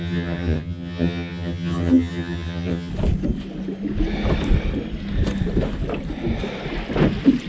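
Small waves lapping and knocking against a boat hull, with wind buffeting the microphone and a steady low hum underneath.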